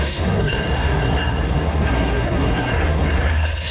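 Diesel-hauled passenger train rolling past close by: the locomotive's low engine rumble gives way to the steady roar of the coaches' wheels on the rails, with steady high tones over it. A brief hiss comes just after the start, and a louder one begins near the end.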